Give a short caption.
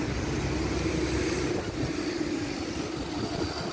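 Road traffic passing close by: cars and buses running with engine hum and tyre noise.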